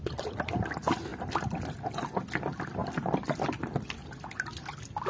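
Water splashing and sloshing in a plastic tub as a hand swishes and scrubs a muddy toy under the surface, in many small irregular splashes.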